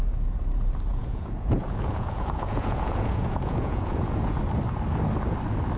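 Vehicle rumble on a dirt road heard from inside the cab, then, after a sharp click about two seconds in, wind buffeting the microphone outdoors.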